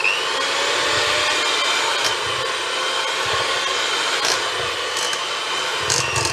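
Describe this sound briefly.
Electric hand mixer running steadily, its beaters whipping chilled milk pudding and whipped cream in a stainless steel bowl.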